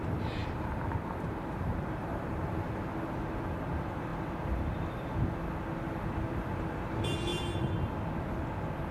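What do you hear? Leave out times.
Diesel freight locomotive working.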